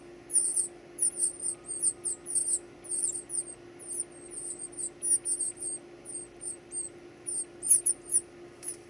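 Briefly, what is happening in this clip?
Northern cardinal nestlings begging for food.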